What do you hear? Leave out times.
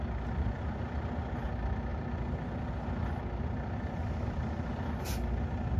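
Freightliner 122SD dump truck's diesel engine running while the raised dump body is lowered.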